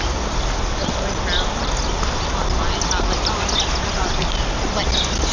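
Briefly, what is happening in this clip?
Street ambience: footsteps on a sidewalk as short faint ticks over a steady low rumble.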